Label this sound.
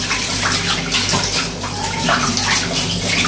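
water tap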